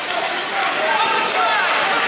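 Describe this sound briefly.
Many overlapping voices of spectators and coaches, echoing in a large hall.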